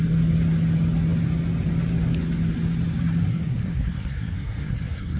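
An engine idling: a steady low hum at a constant pitch that swells slightly at the start and holds evenly throughout.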